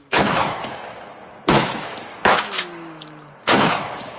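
Three shotgun blasts from a Kel-Tec KSG 12-gauge pump shotgun, the first two about a second and a half apart and the third two seconds later, each echoing away over about a second. A shorter sharp clack falls between the second and third shots.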